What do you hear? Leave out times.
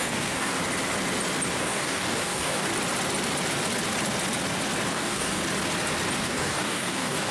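Kubota DC-105X combine harvester running as it cuts rice, its diesel engine and threshing machinery giving a steady, loud drone.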